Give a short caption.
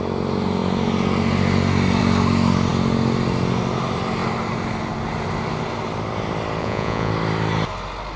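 Jet airliner passing close by with its engines running loudly.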